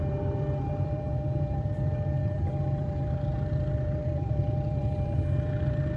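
Diesel locomotive engine running, a steady low rumble with a few steady whining tones above it.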